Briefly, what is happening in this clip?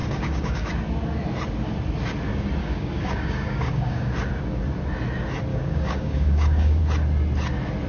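Round needle file rasping back and forth on a small white plastic rod, thinning the neck below a handmade ball joint.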